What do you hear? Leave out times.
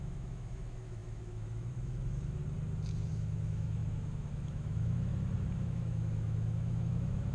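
Car engine and road noise while driving.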